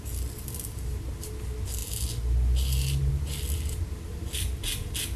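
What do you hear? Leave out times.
Standard aluminum double-edge safety razor with a Kai blade scraping through lathered stubble on the neck and jaw, in runs of quick short strokes with pauses between them.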